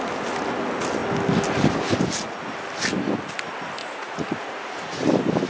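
Outdoor ambience of wind on the microphone, with a steady background hiss and a scatter of short scuffs and clicks. A few louder scuffs come near the end.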